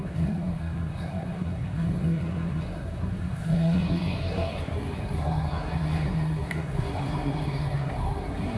Beitou, Taipei - Graduation
Elementary School Graduation, Sony PCM D50 + Soundman OKM II
台北市 (Taipei City), 中華民國, 21 June 2013